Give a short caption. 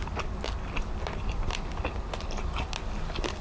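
Close-miked chewing and mouth sounds of a person eating fried tilapia and rice by hand.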